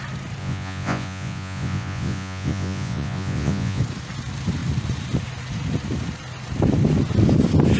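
Railway cars rolling past on the track: a steady low rumble and hum with occasional sharp clicks from the wheels. About six and a half seconds in, a louder rush of noise lasts about two seconds.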